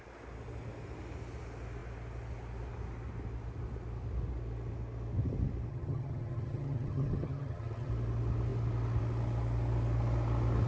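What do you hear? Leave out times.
Backhoe loader's diesel engine running with a steady low drone.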